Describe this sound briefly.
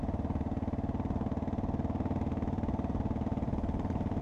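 Vehicle engine pulling away.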